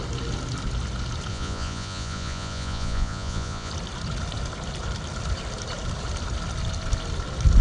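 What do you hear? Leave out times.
Water trickling steadily in a small drain ditch.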